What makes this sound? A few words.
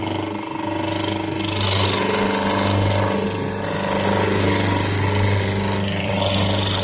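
nibbler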